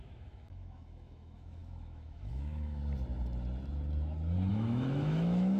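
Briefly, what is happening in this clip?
Porsche Boxster engine revving hard as the car accelerates away.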